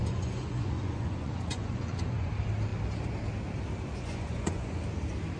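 A long-handled spade jabbed down into hard, dry soil, giving a few sharp strikes, over a steady low hum. The ground is hard enough to make the digging slow going.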